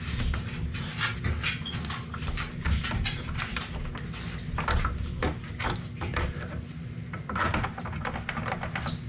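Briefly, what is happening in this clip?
Hands handling electrical wires in a plastic junction box: irregular small clicks, taps and rubbing as wire nuts are twisted and pliers work the wires. A faint steady low hum sits underneath.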